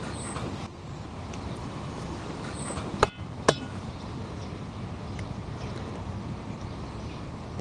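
An egg knocked twice against the rim of an enamel bowl to crack it, two sharp clinks with a brief ring about three and a half seconds in, over a steady outdoor background hiss.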